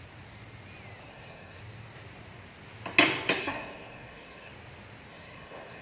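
Two quick clinks of kitchenware about three seconds in, each ringing briefly, over a faint steady high-pitched background drone.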